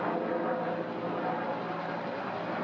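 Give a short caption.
JGSDF UH-1J helicopter flying overhead, its rotor and engine giving a steady, unbroken drone.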